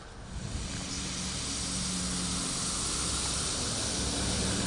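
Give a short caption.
Icy street sounds.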